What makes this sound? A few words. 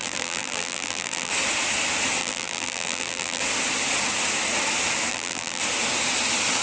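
rain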